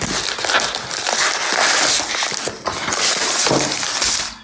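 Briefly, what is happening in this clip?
Packing wrap crinkling and rustling, with cardboard scraping, as wrapped items are pulled out of a shipping box. It comes as a dense run of crackles and rustles.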